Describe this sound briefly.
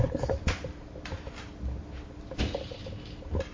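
Irregular soft knocks and clicks of movement indoors, footsteps and phone handling, over a faint steady hum.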